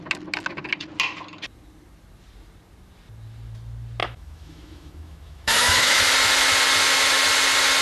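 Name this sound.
power tool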